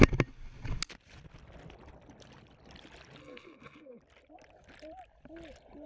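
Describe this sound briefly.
Cliff jump into a pool heard from a head-mounted camera.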